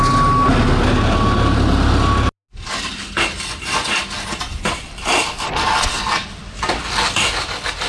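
Telehandler engine running with its reversing alarm beeping, short steady beeps about once a second; this cuts off abruptly about two and a half seconds in. Then quieter, irregular scraping and knocking of hand tools working fresh concrete, followed by a short near-silence near the end.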